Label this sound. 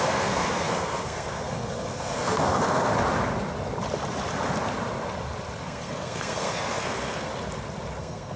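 sea waves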